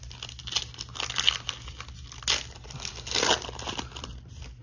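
Foil trading-card pack being torn open and crinkled by hand: a run of irregular crackles and rips, loudest around the middle and again just past three seconds in.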